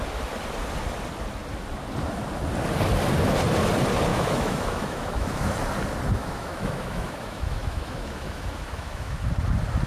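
Small waves washing in over a pebble beach and around boulders. One surge swells to a louder hiss about three seconds in and then draws back. Wind buffets the microphone throughout.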